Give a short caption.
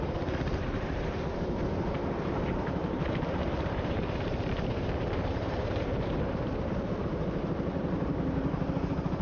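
Go-kart's small petrol engine running hard as the kart laps the track, heard from the driver's seat. The engine note rises and falls as the kart goes through the corners and straights.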